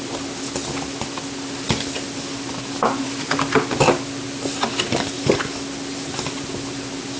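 Paper and cardboard packaging being handled: scattered soft rustles, crinkles and taps, a few sharper ones about two and three seconds in. A steady low electrical hum from the recording runs underneath.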